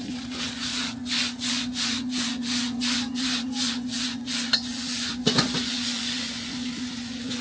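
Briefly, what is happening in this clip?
Rice noodles stir-frying in a wok.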